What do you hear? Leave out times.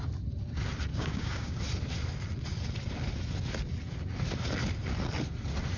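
Crumpled paper wrapping crinkling and rustling as it is handled.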